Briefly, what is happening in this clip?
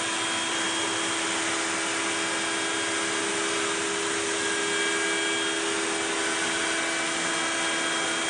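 Makita router spinning in a CNC machine as it cuts grid lines into an MDF spoil board, with a dust-collection vacuum running alongside.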